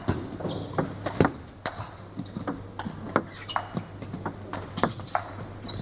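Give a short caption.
Table tennis ball clicking off the rackets and the table in a long back-and-forth rally.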